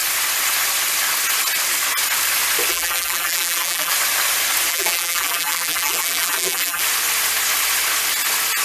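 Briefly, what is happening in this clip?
Chicken wings deep-frying in a pot of hot oil: a steady, even sizzle with a few faint pops.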